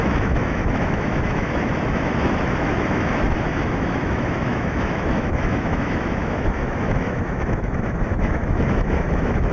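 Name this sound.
wind noise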